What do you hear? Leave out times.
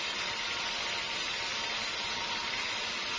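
Sawmill band saw ripping lengthwise through a teak log, the blade running steadily in the wood. The sound is an even, unbroken hiss with a thin steady whine under it.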